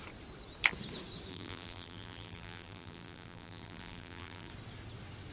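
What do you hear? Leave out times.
Cast with a baitcasting reel: a whoosh of the rod and the spool's whir falling in pitch as the line pays out.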